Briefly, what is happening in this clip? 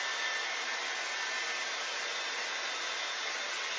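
Rotating 3-in-1 hot-air brush running steadily, blowing air while drying hair, with a faint high motor whine over the rush of air.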